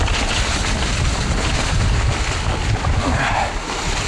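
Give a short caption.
Wind buffeting the microphone over the rumble and rattle of an e-mountain bike riding fast down a trail covered in wet fallen leaves, with scattered knocks from the bike.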